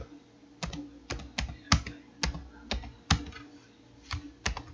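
Computer keyboard being typed on: about a dozen separate keystrokes at an uneven, unhurried pace.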